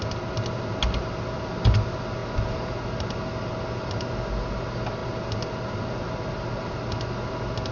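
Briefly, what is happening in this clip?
Scattered computer keyboard keystrokes and mouse clicks, a few at a time, over a steady faint electrical hum.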